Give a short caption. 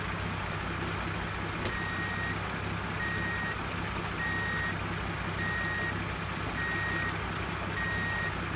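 Heavy truck engine running steadily.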